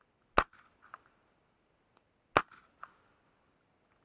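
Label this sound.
suppressed gunshot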